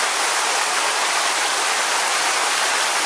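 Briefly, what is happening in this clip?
Waterfall: water pouring and splashing in a steady, even rush with little low rumble.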